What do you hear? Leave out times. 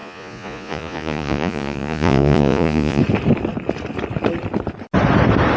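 Mountain bike descending a dirt and rock forest trail.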